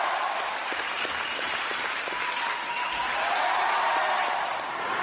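Large arena crowd applauding, a dense steady clatter of clapping with voices calling out over it.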